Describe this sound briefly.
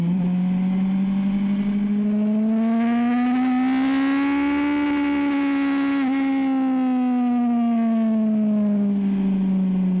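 BMW S1000RR sportbike's inline-four engine running under load on track, heard from on board.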